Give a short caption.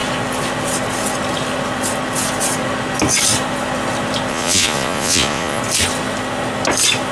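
Large kitchen knife mincing greens on a plastic cutting board.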